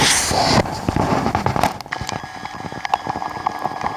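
Loud close rustling with sharp clicks for about two seconds, then a quieter stretch of several steady thin tones with rapid, irregular crackling clicks: the unexplained eerie sound heard at a disused brick factory.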